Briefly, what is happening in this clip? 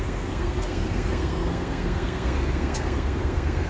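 Street ambience dominated by a steady low rumble of road traffic, with a few faint short ticks.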